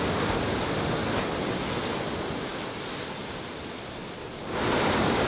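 Pacific surf breaking and washing up a sandy beach in a steady rush. It slowly eases, then swells again sharply about four and a half seconds in.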